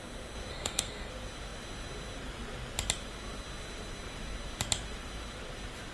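Computer mouse button clicked three times, each a quick pair of clicks, about two seconds apart, faint over near silence.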